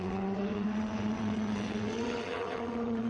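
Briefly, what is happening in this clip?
Several saloon racing car engines running hard at once, their pitch climbing and falling as they work through the gears.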